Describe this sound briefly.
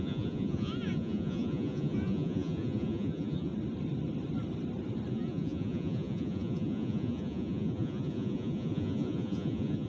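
Steady low cabin roar of a jet airliner's engines and rushing air, heard from a window seat while the plane climbs out shortly after take-off, with faint passenger voices underneath.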